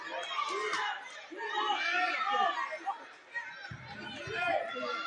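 Spectators' voices in a gym: overlapping talk and calls from the crowd, with a brief low thud about two-thirds of the way in.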